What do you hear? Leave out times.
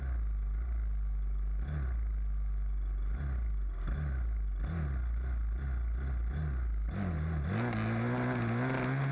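Dirt bike engine heard from an onboard camera.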